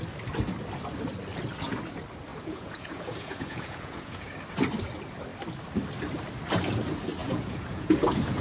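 Water lapping and splashing against the hull of a drifting boat, with a few sharp knocks scattered through it, the loudest near the end.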